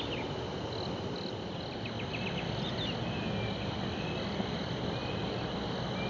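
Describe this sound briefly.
Dawn forest ambience: a steady chorus of insects trilling in rapid pulses.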